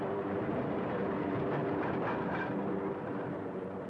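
A train running: a steady mechanical noise with several sustained low tones, easing off slightly near the end.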